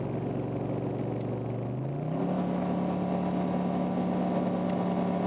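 The 5.6-litre V8 of a 2008 Nissan Titan, heard from inside the cab, runs steadily, then about one and a half seconds in its revs climb quickly from under 3,000 to over 4,000 rpm and hold there. This is a manual-mode downshift to second gear in the RE5R05A five-speed automatic with the throttle lightly held, the flare the owner is testing for a rev-match.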